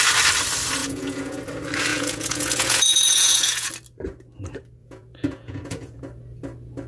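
Tap water splashing over freshwater snails in a plastic colander, fading out after about a second. About two and a half seconds in, the snails are tipped into a glass bowl with a loud clatter and a ringing of glass, followed by light clicks and taps of handling.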